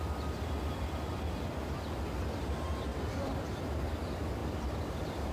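Open-air crowd ambience: a low murmur of a large crowd over a steady low rumble of wind on the microphone.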